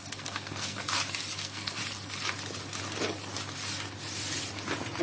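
Newspaper rustling and crinkling as it is folded and pressed around a banana-leaf lunch packet, in irregular rubbing strokes over a steady low hum.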